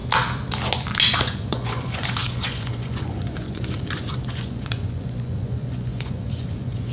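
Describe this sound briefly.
Glossy slime squeezed and poked by hand, giving sharp clicking pops as air pockets in it burst.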